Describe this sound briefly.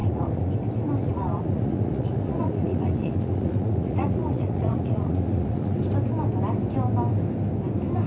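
Steady low rumble of a train running over a steel truss bridge, heard inside the carriage, with faint indistinct voices over it.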